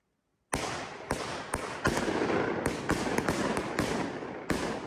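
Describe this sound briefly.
A consumer fireworks cake firing.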